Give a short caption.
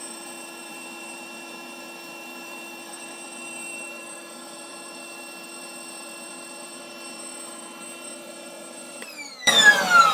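Einhell Pressito hybrid compressor running steadily with a whine of several held tones as it inflates a latex balloon.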